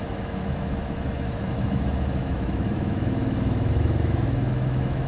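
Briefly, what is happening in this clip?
Hot air rework station blowing on a phone board at a low airflow setting (3) and 380 °C.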